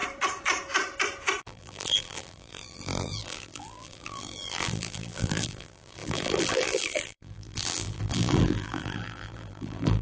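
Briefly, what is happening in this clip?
Cat meowing.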